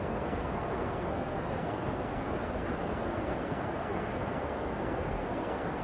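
Steady rush of the swollen, flooding river's current, with wind rumbling on the microphone.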